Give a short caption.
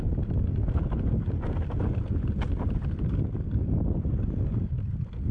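Heavy wind buffeting on the microphone during a rough trail ride, with many short clicks and knocks from the ride over stony ground.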